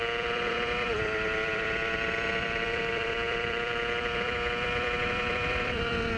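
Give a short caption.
Onboard sound of a sport bike's inline-four engine at racing revs.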